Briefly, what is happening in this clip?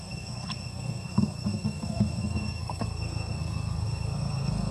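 A steady, high, whining insect drone in the trees, with scattered sharp clicks and snaps and a few short, faint squeaks.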